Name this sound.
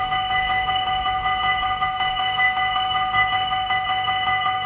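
crossing bell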